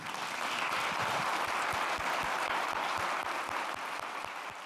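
Audience applauding: many hands clapping together, swelling quickly at the start and tapering off near the end.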